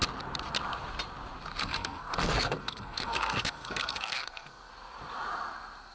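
Car cabin and road noise picked up by a dashcam in moving traffic, with a run of sharp clicks and knocks and a loud burst of noise about two seconds in. It then settles to a steady hum.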